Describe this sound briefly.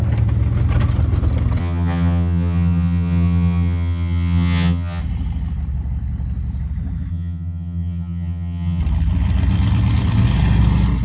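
Straight-piped 6.5 L Detroit turbo-diesel V8 of a Chevy K2500 pulling hard under plowing load, with a high turbo whistle that falls in pitch.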